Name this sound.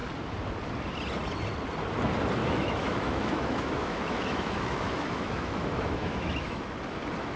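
ocean waves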